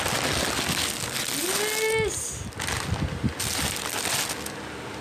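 Plastic chocolate wrappers and shiny packaging crinkling and rustling as a hand rummages through a pile of candy bars. A brief drawn-out voice cry comes about one and a half seconds in.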